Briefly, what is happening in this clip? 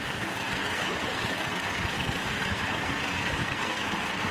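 A 5-inch gauge live steam locomotive and its riding car running along the track at speed, heard from the car. The running noise of wheels on rail and the locomotive is loud and steady throughout.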